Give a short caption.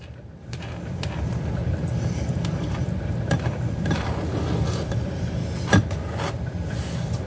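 Kitchen knife chopping tomato on a plastic cutting board, irregular sharp taps, with diced pieces dropped into a glass bowl.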